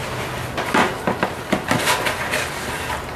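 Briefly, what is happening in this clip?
Hands working biscuit dough in a mixing bowl.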